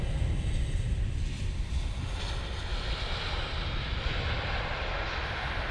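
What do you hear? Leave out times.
Boeing 747 freighter's four jet engines rumbling loudly as it rolls down the runway on landing.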